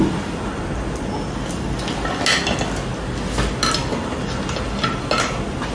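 A few faint, scattered clicks and ticks from kitchen utensils and a pan of hot frying oil, just after fried pastries have been lifted out, over a low background hum.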